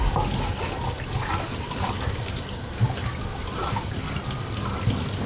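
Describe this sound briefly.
Kitchen faucet running steadily into a stainless steel sink while a measuring cup is rinsed and scrubbed under the stream, with a few light knocks.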